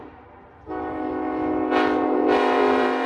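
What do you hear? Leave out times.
Nathan Airchime K5LLA five-chime train horn, with its number 2 bell reversed, sounding its steady chord.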